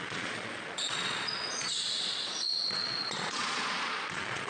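Basketball shoes squeaking on a hardwood gym floor, a run of short, high squeaks from about a second in, along with a basketball bouncing, echoing in a large gym.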